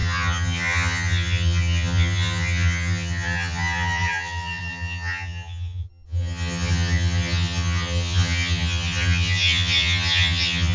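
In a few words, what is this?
rooster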